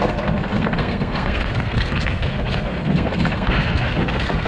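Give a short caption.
Mountain bike descending a loose rocky gravel trail: tyres crunching over stones, with rapid, irregular clatter and rattling from the bike and a heavy rumble of wind on the helmet-mounted microphone.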